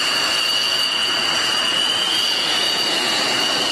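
F-16 fighter jet's engine running at taxi power as the jet rolls past: a loud, steady rushing noise with two high, steady whining tones.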